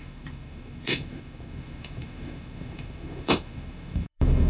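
Two short, sharp plastic clicks about two and a half seconds apart as a baby gate's plastic wall bracket is pressed and seated against the wall. Between them, near silence.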